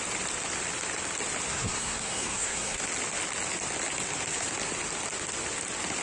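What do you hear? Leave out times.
Steady rain falling, an even hiss made of many small drop hits.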